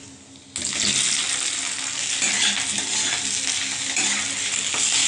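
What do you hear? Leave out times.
Hot oil sizzling in a steel wok as whole boiled eggs coated in turmeric fry, with a few knocks of a spoon against the pan. The sizzle comes in two long stretches, each starting and stopping abruptly.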